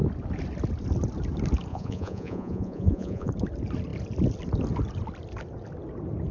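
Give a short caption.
Wooden rowboat under oars: water rushing along the hull as the blades pull, with repeated knocks of the oars working in their oarlocks.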